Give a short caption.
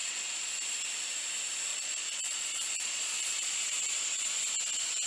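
HDPE pipe extrusion machine running.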